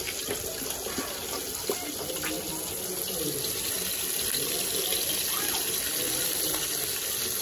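Fish pieces frying in hot oil in a wok, a steady sizzle that grows a little stronger partway through, with a few light clicks.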